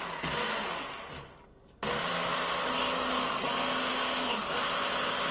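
Moulinex Quickchef hand blender driving its chopper attachment at full speed, chopping garlic and parsley finer. It winds down and stops about a second in, then starts again just after one and a half seconds in and runs steadily.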